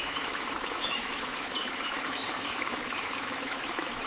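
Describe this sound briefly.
Outdoor ambience: a steady rush of flowing water.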